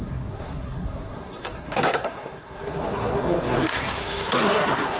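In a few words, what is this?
skateboard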